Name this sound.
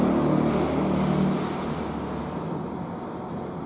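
vehicle engine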